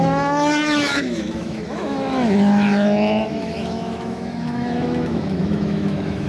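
Superbike engine revving hard, its pitch climbing for about a second and a half, then dropping as the bike passes and running on at a steadier lower pitch.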